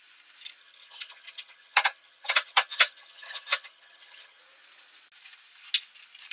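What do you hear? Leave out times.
Scattered sharp clicks and light knocks from a particleboard bookcase panel being lifted and handled.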